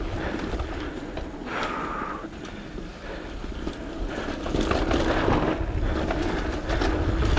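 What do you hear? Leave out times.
Mountain bike rolling fast down a trail over dirt and wooden boards: steady tyre noise with frequent knocks and rattles from the bike.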